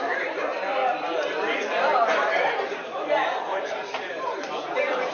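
Many people talking at once in a large hall: a congregation chatting and greeting one another, their voices overlapping with no one voice standing out.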